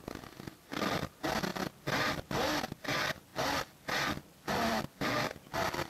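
Japanese handsaw cutting into the end of a wooden board, a rhythmic rasping of saw strokes at about two a second that starts about half a second in.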